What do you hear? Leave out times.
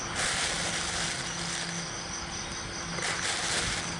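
Crickets chirping steadily.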